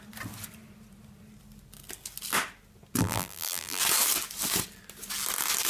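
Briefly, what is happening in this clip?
Thin foam packing wrap being pulled apart and peeled off a model airplane part by hand.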